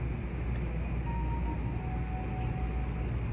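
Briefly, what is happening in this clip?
Nankai 8300 series electric train running along the line, a steady rumble of wheels on rail heard from inside the front of the train.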